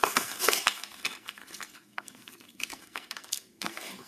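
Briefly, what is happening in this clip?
A diecast car's blister pack, stiff clear plastic on a cardboard backing card, crinkling and crackling as it is pulled open by hand, with scattered clicks and rustles.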